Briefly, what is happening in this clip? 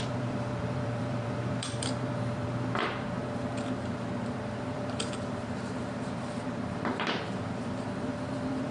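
Irregular metallic clinks and taps, about a dozen, as tools and small overdrive parts are handled and set down on the workbench.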